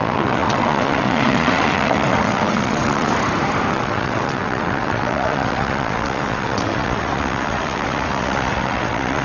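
Steady city road traffic noise from cars passing on the street, with a single short click a little under two seconds in.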